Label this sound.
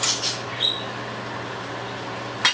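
cookware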